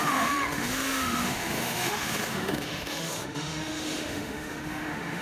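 Small 50cc two-stroke motocross bikes revving hard through the gears as they pass, several high engine notes rising and falling over one another, easing a little toward the end.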